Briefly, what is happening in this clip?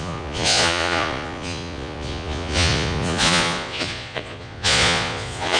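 A plastic printer being smashed by hand.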